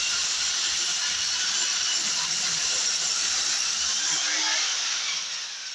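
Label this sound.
machine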